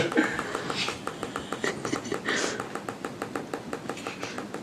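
A baby's brief laugh at the start, then a few faint, breathy sounds, barely above quiet room tone.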